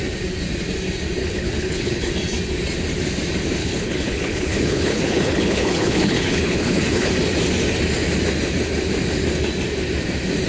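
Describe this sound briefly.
Freight cars of a long mixed manifest train (boxcars, tank cars and loaded flatcars) rolling past. Steel wheels on the rail make a steady low rumble with clickety-clack over the rail joints.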